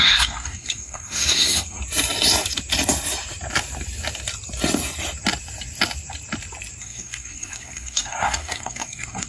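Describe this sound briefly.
A person chewing and biting mouthfuls of steamed egg and frog in irregular short bursts, with now and then a sharp click of a metal spoon against the watermelon shell.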